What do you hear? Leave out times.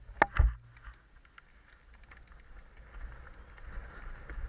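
Mountain bike riding over a rough, stony dirt track: a steady rumble of wind buffeting the action camera's microphone, mixed with the rattle and crunch of tyres and frame on gravel.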